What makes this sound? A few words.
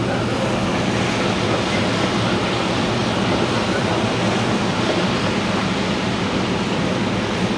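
rain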